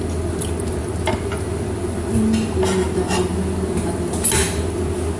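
Plates and cutlery clinking at the table as people eat: a few light clinks and knocks, the sharpest about three-quarters of the way through, over a steady low hum.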